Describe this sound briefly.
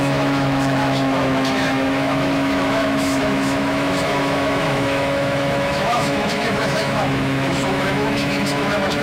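John Deere 8600i self-propelled forage harvester working under load, picking up and chopping a grass windrow and blowing it into a trailer. Its engine and chopping drum make a loud, steady drone with a constant deep hum. The tractor pulling the trailer alongside runs with it.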